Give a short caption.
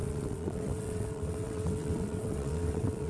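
Motorboat underway at speed: a steady engine drone with one constant whine over heavy wind on the microphone.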